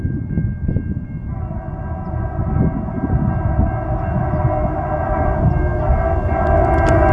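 Diesel freight locomotive's air horn sounding, starting about one and a half seconds in and getting louder as the train approaches a grade crossing, over the low rumble of the train.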